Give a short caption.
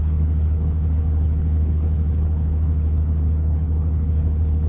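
Engine and road noise heard from inside an Alexander Dennis Enviro400 double-decker bus cruising at a steady speed. It is a loud, constant low drone with no change in pitch.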